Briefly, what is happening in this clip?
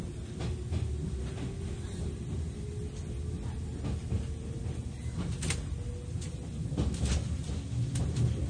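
Inside a 485-series electric express train car pulling away and gathering speed.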